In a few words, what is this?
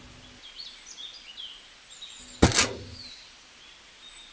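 toy tractor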